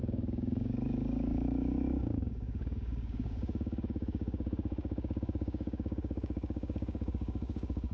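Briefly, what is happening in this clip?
Dirt bike engine running while riding.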